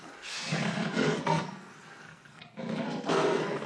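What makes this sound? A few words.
leopard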